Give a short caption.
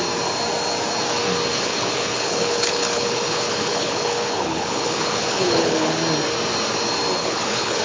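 Upright bagless vacuum cleaner running steadily while pushed back and forth over carpet.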